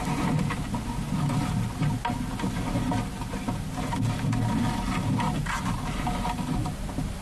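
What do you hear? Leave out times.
Mud crab in shallow water in a plastic basin: faint, scattered taps and scrapes of its legs on the plastic, with a few sharper clicks, over a low background rumble.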